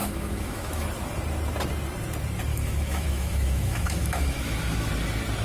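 Canon iR photocopier running with a steady low hum while hands handle its side panel, giving a few sharp clicks and knocks, three in quick succession about four seconds in.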